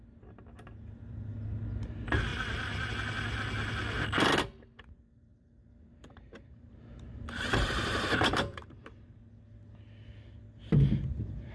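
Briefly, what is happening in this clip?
Cordless power driver with a nut-driver bit running down the recoil starter housing bolts on a Briggs & Stratton push-mower engine. It comes in three runs.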